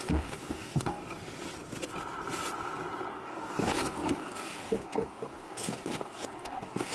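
Packing contents being handled in a cardboard box: paper manual, plastic bags and bubble wrap rustling, with scattered light knocks and clicks.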